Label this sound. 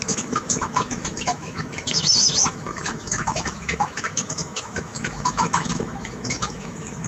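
clicks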